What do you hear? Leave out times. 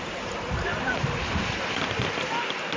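Football players shouting and calling out on the pitch.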